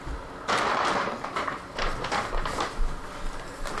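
Rustling and handling noise as a hockey jersey is pulled out and unfolded: a burst of rustle about a second in, then several short scuffs.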